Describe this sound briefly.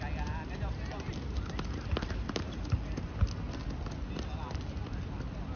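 Children's voices calling across a football pitch over a low steady rumble. A few sharp thuds of a football being kicked on the wet pitch stand out.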